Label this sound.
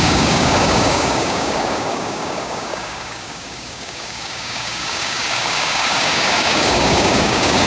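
ocean waves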